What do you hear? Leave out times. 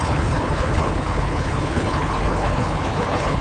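Alstom NS-93 rubber-tyred metro train running, with steady rolling noise and a traction motor hum.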